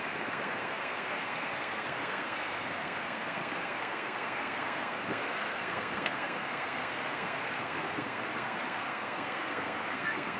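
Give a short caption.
Water pouring from a dam's opened spillway gates during a flood release: a steady, even rush of falling water.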